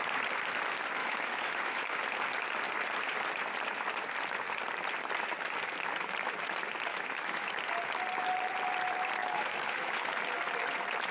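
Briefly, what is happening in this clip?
A large audience applauding: many hands clapping at once in a dense, steady crackle that keeps up without a break.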